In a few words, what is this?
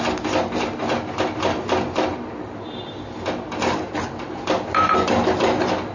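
spatula stirring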